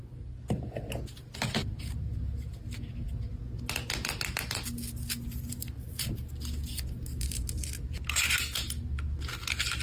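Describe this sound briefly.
Long acrylic fingernails clicking and tapping on plastic PEZ candy dispensers and their candy packaging while a dispenser is loaded, in short bursts of rapid clicks with single clicks and pauses between them.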